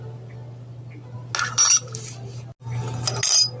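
Two brief clinks of kitchenware being handled, under two seconds apart, over a steady low hum.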